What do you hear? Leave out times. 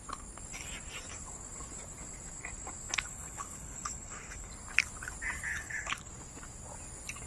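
Close-up chewing of dried fried pork: scattered wet clicks and crunches from the mouth, faint and irregular.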